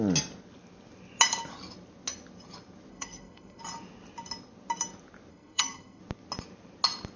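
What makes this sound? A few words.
spoon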